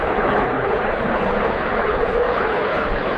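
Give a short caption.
Saab JAS-39 Gripen's Volvo RM12 afterburning turbofan at high power on takeoff and climb-out: a loud jet roar that swells to its loudest.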